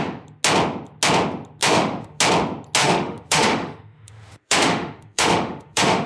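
Semi-automatic handgun fired in a rapid string, about one shot every 0.6 s: seven shots, a pause of about a second, then three more, with another right at the end.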